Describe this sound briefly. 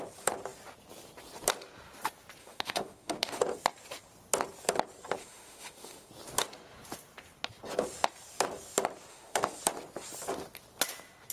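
Repeated hockey slap shots on ice: the composite Easton Stealth RS stick's blade slapping the ice and cracking into the pucks.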